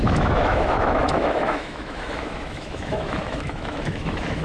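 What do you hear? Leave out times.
Wind buffeting a GoPro 11's microphone as a Norco Sight mountain bike rolls fast down a dry dirt trail, with the tyres crunching over dirt and leaf litter.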